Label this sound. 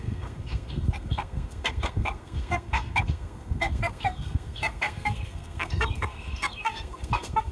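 chicken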